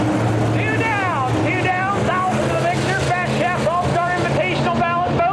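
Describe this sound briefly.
A field of dirt-track modified race cars running laps, a steady loud engine drone with revs rising and falling as cars go by close to the fence.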